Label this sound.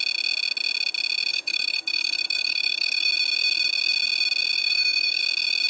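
EMF detector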